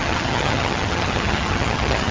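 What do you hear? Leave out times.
Shallow stream running over rocks, a steady rushing of water.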